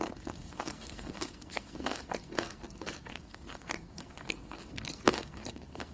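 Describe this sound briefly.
Close-miked chewing of a mouthful of crisp nori sheet wrapped around raw salmon and cream cheese: irregular crunches and wet mouth clicks.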